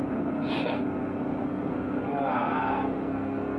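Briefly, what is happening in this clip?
Motorcycle engine running steadily while riding at cruising speed, with wind and road noise on the rider's camera.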